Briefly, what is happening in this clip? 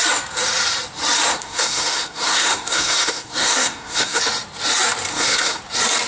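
Bow saw cutting through a wooden log.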